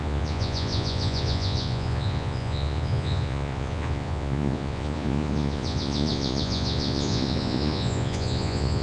erkrath, neandertal, starfighter überflug
morgens im frühjahr 2007, starfighter übungsflug über dem tal, viel wind, im hintergrund arbeitsgeräusche aus wald und ferne kindergruppe
soundmap nrw:
social ambiences/ listen to the people - in & outdoor nearfield recordings
neanderthal